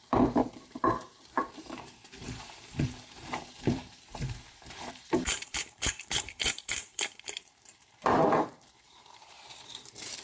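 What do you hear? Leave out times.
Wooden spoon stirring dried fruit, almonds and diced chicken through a thick curry sauce in a frying pan: irregular scrapes and knocks of the spoon against the pan, with a faint sizzle from the sauce.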